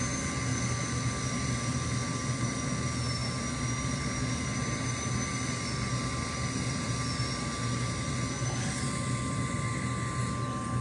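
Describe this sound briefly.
High-speed dental drill whining, its pitch wavering and dipping as it cuts into a tooth for a filling, over the steady roar and hiss of the dental suction.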